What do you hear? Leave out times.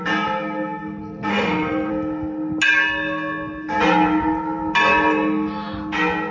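A church bell swung full circle on its wooden headstock.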